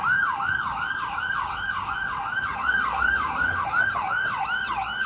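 Ambulance siren on its fast yelp setting, a rise-and-fall sweep repeating about three times a second, running steadily.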